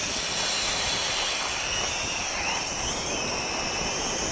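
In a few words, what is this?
wind, drone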